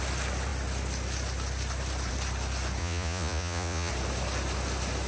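Bow wave of a Nordhavn 62 trawler yacht under way, water rushing and hissing steadily along the hull, with wind on the microphone and a constant deep rumble underneath.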